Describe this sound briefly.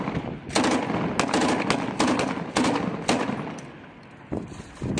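Close gunfire from Kalashnikov-type rifles and a belt-fed PK machine gun.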